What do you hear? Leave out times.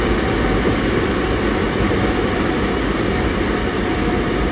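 Osaka Metro 22 series subway train running at speed, heard from inside the car: a steady, loud rumble of wheels on rail with a few faint steady tones above it.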